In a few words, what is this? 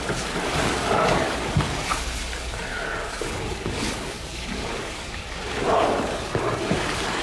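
breathing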